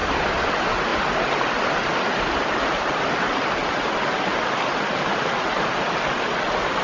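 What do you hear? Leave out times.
Shallow mountain creek running over cobbles and stones, a steady rushing of water.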